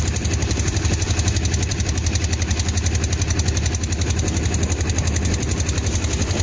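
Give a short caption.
Boat engine running steadily while the boat is under way: a low hum with a fast, even knocking beat.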